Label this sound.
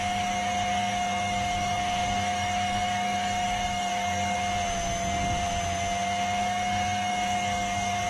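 RC helicopter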